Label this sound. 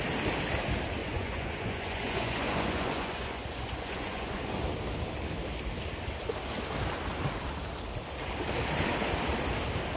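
sea waves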